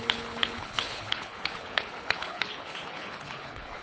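Electric guitar's final chord ringing out through the amp and dying away in the first second. Over it, a lone pair of hands claps steadily, about three claps a second, and stops a little past halfway.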